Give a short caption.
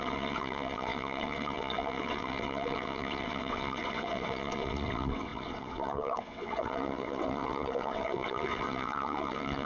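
Water rushing and gurgling past an underwater camera on a moving boat's hull.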